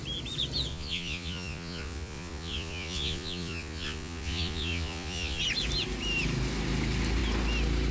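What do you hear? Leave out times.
Backyard chickens clucking, with young chicks giving many short, high cheeps throughout.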